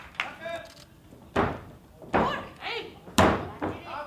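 Three thuds on the canvas of a wrestling ring, about a second apart, the loudest near the end. Short shouts come between them.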